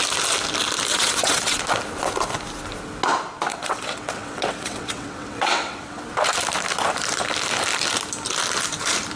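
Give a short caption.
Thin clear plastic parts bags crinkling as they are handled and pulled open, with a few sharp clicks.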